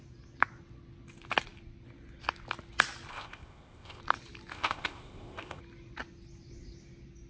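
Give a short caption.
Footsteps on a concrete walkway littered with twigs and leaves.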